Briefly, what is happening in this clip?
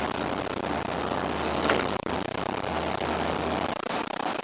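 Irisbus Citelis city bus heard from inside the cabin.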